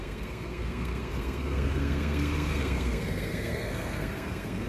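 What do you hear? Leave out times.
Street traffic: vehicles passing on a road, over a constant heavy low rumble.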